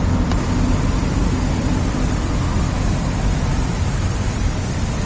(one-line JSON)
{"title": "Clérey, France - Shrill insect", "date": "2017-08-02 22:00:00", "description": "While sleeping in the yard of an abandoned farm, this is the sound of the most shrill insect I have ever heard. I tested people, it's so shrill that some persons didn't hear the constant sound of this inferno insect.\nTested : 16 k Hz !\nDr. Lutz Nevermann said me : \" The insect sounds like Tettigonia viridissima \". The sound is the same (see wikipedia in english) and time of the day was good.", "latitude": "48.20", "longitude": "4.19", "altitude": "123", "timezone": "Europe/Paris"}